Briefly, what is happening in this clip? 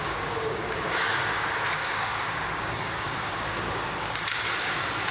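Ice hockey rink during play.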